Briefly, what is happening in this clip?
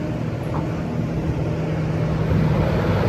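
Kobelco SK350-8 excavator travelling on steel crawler tracks, the track links clanking and squealing loudly, with two short breaks.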